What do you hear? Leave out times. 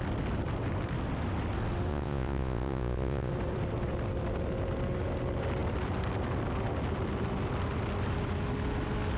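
Heavy wind blast on an action camera's microphone while a Triumph Daytona 675R's 675 cc three-cylinder engine with a Yoshimura full exhaust runs at steady cruising speed. A faint engine drone lies under the wind and steps up or down in pitch several times as the revs change.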